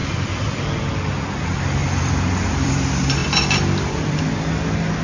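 Steady low rumble of road traffic with a running vehicle engine. A few short clinks of utensils come about three and a half seconds in.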